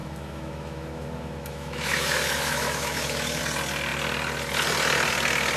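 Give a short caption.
Woodland Mills TF68 PRO PTO-driven wood chipper running off a compact tractor, with a steady engine and flywheel hum.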